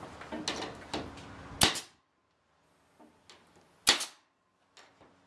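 Pneumatic stapler driving staples through the aluminium side skin into the trailer's wooden wall framing: two sharp shots about two seconds apart, with fainter clicks of the tool between them.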